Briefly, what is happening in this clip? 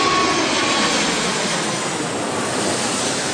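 Jet airplane flying over: a broad engine rush that cuts in suddenly and swells louder.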